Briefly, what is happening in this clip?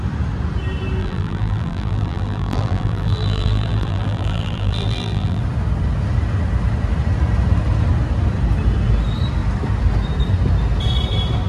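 Road traffic rumbling past.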